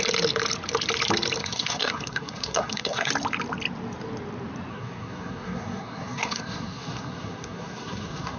gotha, kjz big palais, beim aquaeduktbau mit kindern - beim aquaeduktbau
kinder bauen aus holzteilen und mit eimern und blechbüchsen ein aquaedukt und probieren es dann aus. stimmen, wasserplätschern, lachen, verkehr, passanten.
Gotha, Germany, 9 August 2012